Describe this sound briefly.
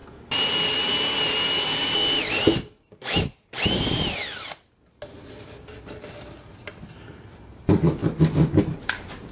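Cordless drill boring into a block of 2x4, in two long runs under load.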